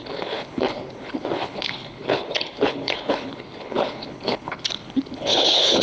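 Close-miked chewing of raw carrot: a string of sharp crunches. Near the end comes a loud slurp of instant noodles, lasting about half a second.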